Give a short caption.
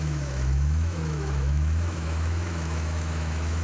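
Off-road 4x4's engine running under load as it crawls through a deep rut.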